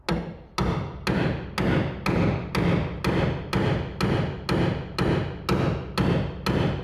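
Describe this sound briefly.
Hammer blows driving a spot-weld removal chisel between the steel skins of a car's sill to break its spot welds: a few spaced strikes.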